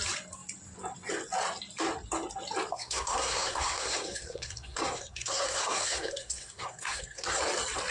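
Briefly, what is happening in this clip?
Water splashing and sloshing in irregular bursts, as in washing by hand in a vessel, with sharp clicks and knocks of kitchen utensils.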